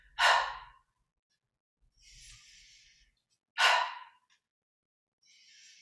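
A woman breathing in rhythm with a standing yoga twist: two short, forceful exhalations about three and a half seconds apart, each followed by a fainter, longer inhalation.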